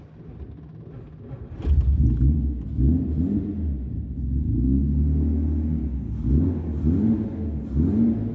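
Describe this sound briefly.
1967 Austin-Healey engine being started.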